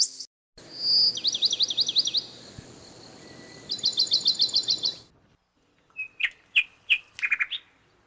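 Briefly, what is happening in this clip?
Bird calls.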